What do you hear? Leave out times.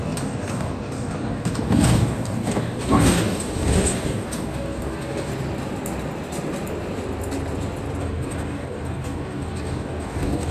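Mercedes-Benz Citaro city bus heard from inside near the front while driving: its engine runs steadily under road noise.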